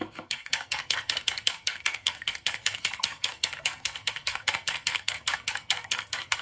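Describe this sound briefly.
Raw eggs being beaten with chopsticks in a bowl.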